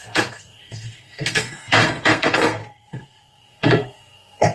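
A series of sharp knocks and clinks of glassware handled on a kitchen counter: a wine bottle and a wine glass being moved and set down. The loudest is a quick cluster of several knocks about two seconds in, with a faint steady high whine underneath.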